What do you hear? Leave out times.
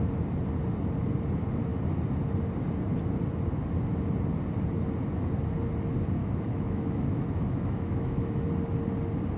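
Cabin noise of an Airbus A319 airliner descending on approach.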